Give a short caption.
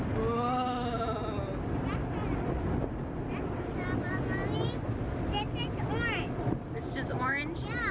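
Steady road and engine rumble inside a moving car's cabin.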